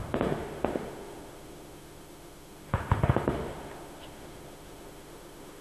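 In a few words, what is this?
fireworks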